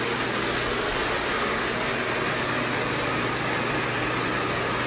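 Upright vacuum cleaner running: a steady rushing noise with a low hum underneath.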